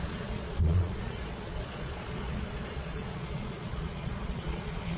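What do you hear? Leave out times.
Steady hiss of anti-termite chemical forced under pressure through a hose and plastic nozzle into an injection port in the wall.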